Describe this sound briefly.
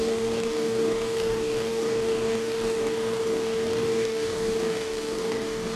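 A steady hum: one constant mid-pitched tone, with fainter lower tones and hiss beneath it.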